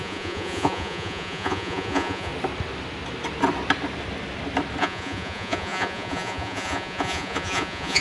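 Black iron pipe fitting being screwed by hand onto a threaded pipe end through a wooden shelf plank: irregular metal-on-metal scraping with small clicks from the threads, starting about half a second in.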